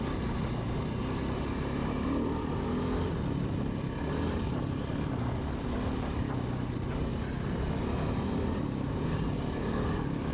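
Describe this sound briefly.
2008 KTM 530 EXC's single-cylinder four-stroke engine running steadily as the dirt bike rides along a dirt road, mixed with wind noise on the microphone.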